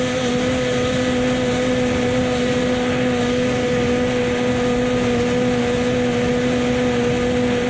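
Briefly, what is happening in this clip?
Racing powerboat's engine running at steady high revs, holding one even pitch.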